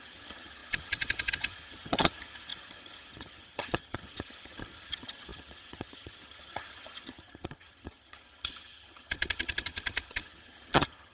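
Paintball markers firing: two rapid strings of shots at about ten a second, one about half a second in and one near the end, with louder single pops and scattered single shots between.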